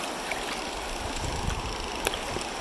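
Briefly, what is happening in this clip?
Steady rush of a shallow river running over a rocky bed.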